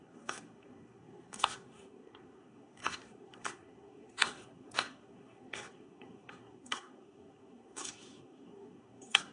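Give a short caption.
Chef's knife cutting green onions on a wooden cutting board: about fourteen single sharp taps at uneven intervals, a few in quick succession.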